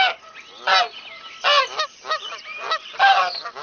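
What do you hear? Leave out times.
Domestic geese honking.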